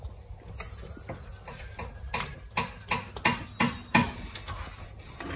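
Trolley jack being lowered under a van: a brief hiss about a second in, then a run of sharp clicks and knocks, about three a second, growing louder and peaking near four seconds in as the jack arm comes down.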